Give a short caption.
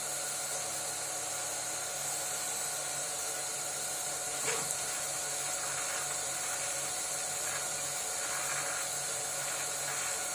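Desktop 3D printer running a print: steady whine from its motors over a high, even hiss.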